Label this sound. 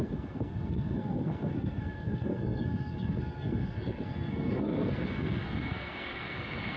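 jet engine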